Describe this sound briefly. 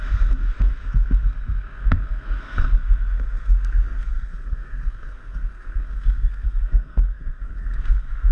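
Wind buffeting the microphone of a helmet-mounted action camera on a fast downhill mountain-bike run, with the Giant Glory downhill bike's tyres rolling over dirt and gravel and the bike knocking and rattling on every bump.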